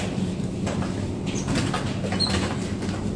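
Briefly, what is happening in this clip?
Canaries and other small caged birds moving about a wire cage: scattered wing flutters, hops and light taps on perches and wire, with a couple of short, faint, high chirps.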